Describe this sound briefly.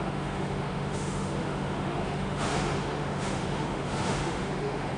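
Heavy truck engine idling with a steady low drone, with a few short clicks and knocks from hands and meter probes at the wiring harness.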